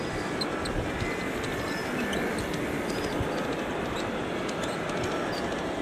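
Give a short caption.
Large-scale garden-railway model freight train of double-stack container cars rolling past close by, a steady running noise of its wheels on the rails with scattered light clicks.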